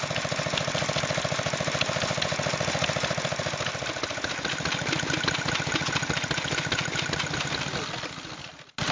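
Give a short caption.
Several vintage stationary engines running steadily together, a fast even beat of exhaust and valve clatter; among them is a Lister Junior belt-driving a small water pump.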